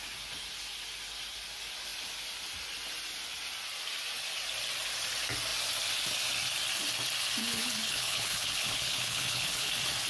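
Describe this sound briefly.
Steady sizzling hiss of cooking on a lit gas stove, with a pot of rice boiling.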